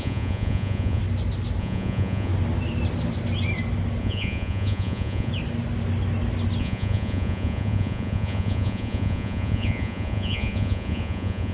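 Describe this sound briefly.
Outdoor ambience.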